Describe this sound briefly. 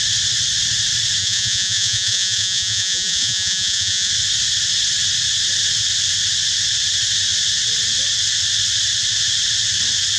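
Steady, unbroken chorus of insects buzzing in the trees, high-pitched and constant in level.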